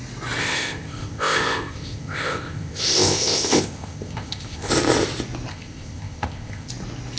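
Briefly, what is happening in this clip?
Noodles being slurped off a fork in a series of noisy sucks.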